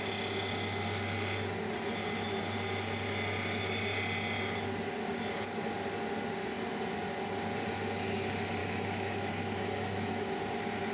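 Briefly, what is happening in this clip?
Shoe-repair finishing machine's spindle sanding drums running with a steady motor hum.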